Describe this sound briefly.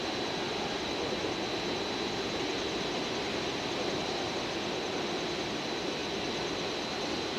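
JR Freight EF510 electric locomotive running slowly through the yard.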